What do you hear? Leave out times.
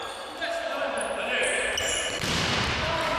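Indoor futsal game: the ball being kicked and bouncing on the hall floor and players calling out, all echoing in a large sports hall.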